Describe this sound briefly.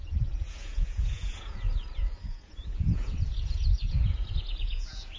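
Wind gusting on the microphone in irregular low rumbles, with small birds chirping and giving short rapid trills in the background.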